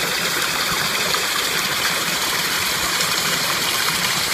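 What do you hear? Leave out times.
Running water trickling steadily into a koi pond, an even, unbroken splashing.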